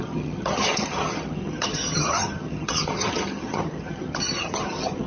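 Metal spoon stirring a thick curry in a pot, scraping and clinking against the pot in several short irregular strokes, with a sharp click right at the start.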